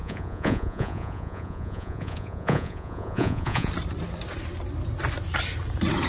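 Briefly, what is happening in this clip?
A flipped bottle knocking against a wooden fence gate post.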